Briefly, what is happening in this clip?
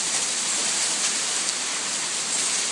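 Hail and heavy rain pelting down in a storm.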